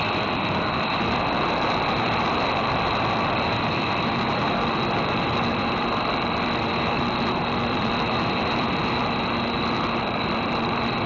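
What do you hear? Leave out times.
Foam RC airplane's electric motor and propeller running loudly and steadily, starting abruptly after a short burst.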